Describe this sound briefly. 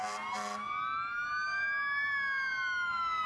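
Several fire truck sirens wailing and yelping over one another as the trucks pass.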